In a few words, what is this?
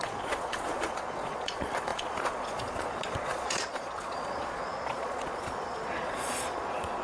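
food handling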